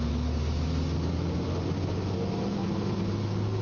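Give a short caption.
Interior sound of a New Flyer D40LF bus's Cummins ISL inline-six diesel and Voith automatic transmission pulling away.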